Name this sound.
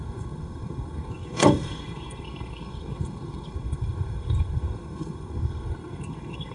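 golf shot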